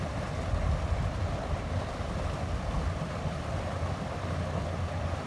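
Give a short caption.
Stream water rushing steadily over a small weir, with wind buffeting the microphone in low gusts.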